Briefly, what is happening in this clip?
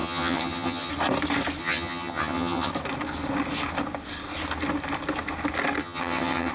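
Crabs' legs and claws clicking and scraping against a plastic basin in shallow water: irregular sharp ticks over a steady low hum.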